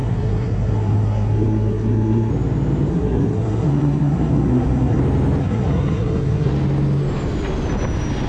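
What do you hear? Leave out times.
Kenworth W900 semi truck's diesel engine running steadily at highway speed, with road and wind noise.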